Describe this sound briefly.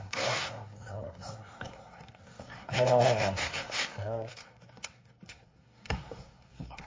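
Large plastic toy dinosaurs, an Indominus rex figure and a dinosaur hand puppet, clicking, rattling and knocking together as they are made to fight.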